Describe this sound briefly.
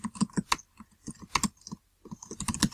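Typing on a computer keyboard.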